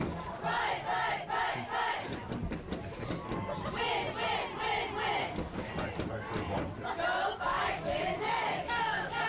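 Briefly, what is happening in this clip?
Cheerleaders shouting a chant in unison.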